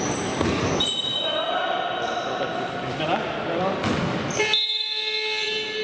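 Sounds of an indoor basketball game in an echoing hall: a ball bouncing, shoes squeaking and players calling out. About three-quarters of the way through, a loud held horn-like tone sounds as play stops.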